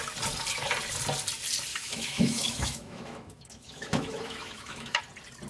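Tap water running into a stainless pot of parboiled beef short ribs in a steel sink while gloved hands turn the pieces over to rinse them. The water stops about two and a half seconds in, leaving a few wet knocks as the meat is handled and the pot is tipped to drain.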